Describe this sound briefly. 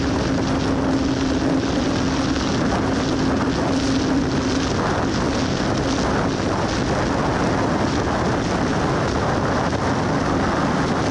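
Onboard sound from a camera slung under a Carbon Cub S2 RC plane: wind rushing over the microphone, with the plane's electric motor and propeller humming steadily underneath, through the takeoff run and into flight.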